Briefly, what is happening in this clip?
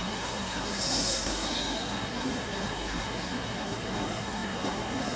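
An InterCity 125 high-speed train with Class 43 diesel power cars pulls slowly into a station, its wheels and brakes squealing over a continuous rumble. The sound grows louder as the rear power car draws level.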